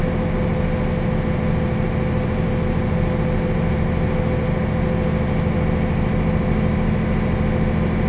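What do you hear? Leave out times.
Mercedes-Benz O 405 city bus's inline-six diesel engine idling while the bus stands still, heard inside the passenger cabin.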